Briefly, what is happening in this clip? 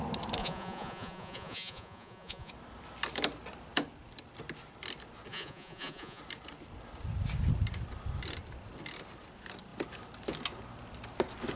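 Hand socket ratchet clicking in short, uneven strokes as a nut is loosened under the hood.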